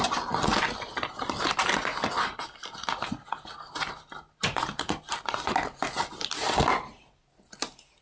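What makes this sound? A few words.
candy wrapper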